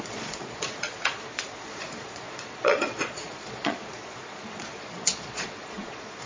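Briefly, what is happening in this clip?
Hands mixing a chopped herb filling in an enamel pot: soft rustling and squishing.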